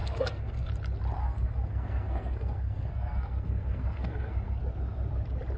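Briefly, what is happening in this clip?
Sea water lapping and washing against shoreline rocks over a steady low rumble, with a few faint clicks as a lure is worked free of a landing net.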